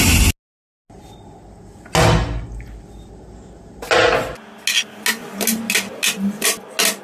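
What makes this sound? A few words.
plastic box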